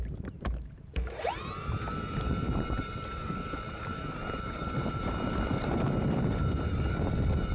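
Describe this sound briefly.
Wind on the microphone and small waves slapping against a remote-controlled bait boat's hull.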